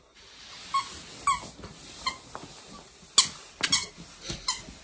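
Malamute puppy giving a few short, high squeaky whines, with several sharp taps in between.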